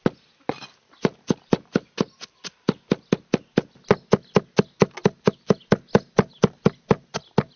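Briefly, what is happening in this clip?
Large kitchen knife chopping onion on a wooden cutting board.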